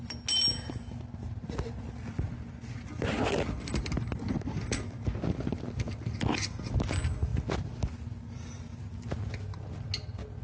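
Scattered knocks, rustles and clicks of metal plumbing fittings and tools being handled, with a bright metallic clink about half a second in and louder clattering knocks about three and a half and six and a half seconds in.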